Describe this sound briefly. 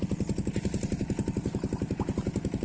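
A small engine running steadily.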